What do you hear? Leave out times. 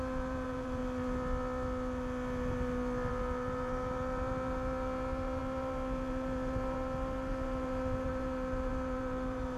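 Yamaha FZR250R's 249 cc inline-four engine running at high revs under way, its note rising and falling gently with the throttle, with wind rush.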